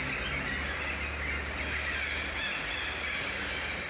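Overlapping high, wavering animal calls, squeak after squeak, over a low rumble that fades about two and a half seconds in.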